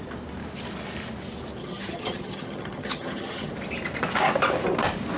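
Pry bar levering against a wood block under a cylinder head that is held fast by its sealant. Faint creaks and scrapes, with a short run of louder creaks and knocks about four to four and a half seconds in, and no pop of the head breaking loose.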